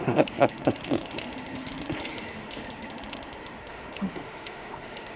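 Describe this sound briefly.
Baitcasting reel ratcheting and clicking while a hooked white bass is played on the line.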